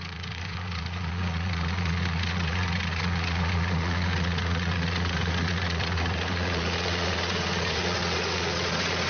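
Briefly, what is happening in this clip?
The M4 High Speed Tractor's engine running steadily as the tracked vehicle drives over sandy ground.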